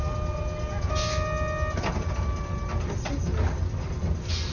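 Streetcar's low, steady running rumble, with a steady pitched tone in two parts over about the first two seconds, a few sharp clicks, and two short hisses, the second near the end.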